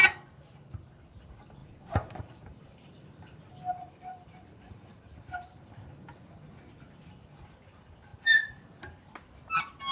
a short solo with a rusty, seizing gate handle.
Rheinfelden, Germany, 14 September 2014, 11:59